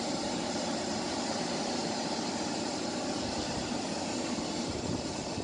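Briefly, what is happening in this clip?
Small model turbojet engine running with a steady, loud rush and whine.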